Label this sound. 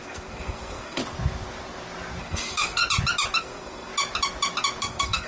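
squeaky toy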